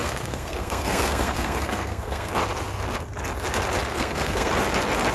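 Loose potting soil pouring out of a tipped plastic bag and pattering onto a mound of soil, a steady hiss that dips briefly twice around the middle.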